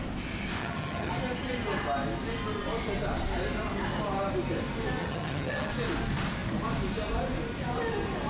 Mahane Yehuda St, Jerusalem, Israel - Iraqi Market at Machane Yehuda, Jerusalem
Iraqi Market at Machane Yehuda, Jerusalem, closing market time, night time.